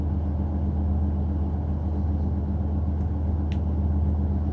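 A steady low hum, as of a motor or fan running, with two faint sharp clicks about three and a half seconds in, fitting a fingernail prying at the plastic earbud housing.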